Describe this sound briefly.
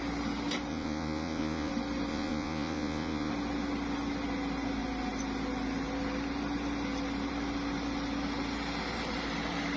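Caterpillar E120B excavator's diesel engine running under hydraulic load through a dig-and-dump cycle, its hum swelling and easing as the arm works. Rough crashing and scraping of rock and soil in the bucket, with dirt spilling into a dump truck bed.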